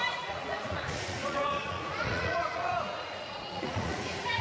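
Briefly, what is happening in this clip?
Many overlapping voices talking and calling out in a large hall, with scattered thuds of feet on the wooden sports floor during karate sparring.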